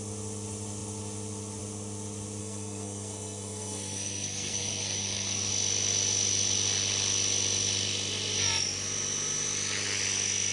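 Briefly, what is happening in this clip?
Quick Japan EP8 v2 EX electric 500-size RC helicopter on a 6-cell battery.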